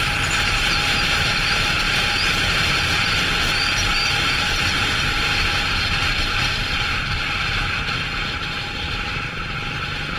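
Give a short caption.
Riding noise picked up by a motorcycle-mounted camera on the move: rushing wind and the running engine.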